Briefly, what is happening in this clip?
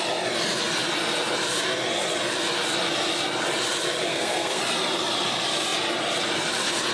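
Gas torch flame burning with a steady roar as it heats a flanged copper boiler plate to anneal it, softening copper that has work-hardened during flanging.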